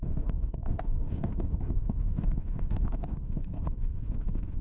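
Low, rumbling noise with many small crackles on an FPV drone's onboard camera microphone, with no motor whine: wind and handling noise on the mic of a drone lying on the ground after a crash.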